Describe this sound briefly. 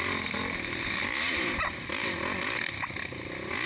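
Racing quad (ATV) engines revving up and down through the throttle, with repeated knocks and rattles of the machine over rough trail.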